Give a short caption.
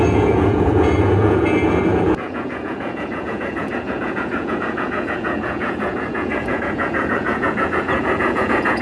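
A large-scale (1:20.3) model steam train running on aluminium rails, passing by.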